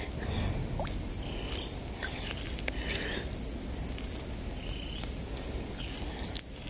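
Steady high-pitched drone of insects, likely crickets, held unchanged throughout. Under it are faint splashing and rustling sounds as a gill net is handled at the water's surface, with a few soft clicks.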